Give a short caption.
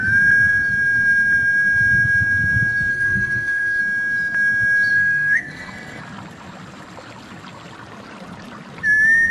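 High-pitched whistled snakehead lure call: a run of about eight quick warbling notes that settles into a held note.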